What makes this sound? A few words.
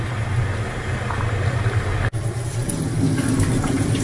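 pouring water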